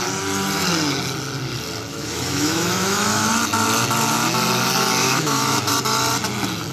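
Several race car engines revving up and easing off, overlapping, as the cars race around a figure-8 dirt track, with a few faint knocks about three and a half to five and a half seconds in.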